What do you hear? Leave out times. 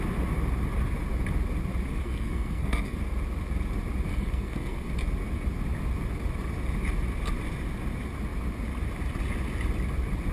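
Steady low rumble of wind and water around a small fishing boat on open water, with a few faint clicks.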